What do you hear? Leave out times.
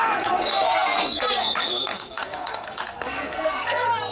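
Children's voices shouting and calling out across a sports field.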